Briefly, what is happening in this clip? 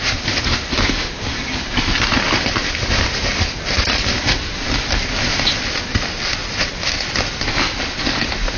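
Abyssinian kitten chasing its own tail on a blanket: a steady patter of soft rustling and little scratching clicks as its paws and body scrabble over the fabric.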